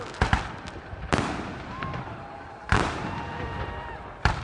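Fireworks going off: a series of sharp bangs from shells bursting overhead, two in quick succession about half a second in and three more spaced across the rest.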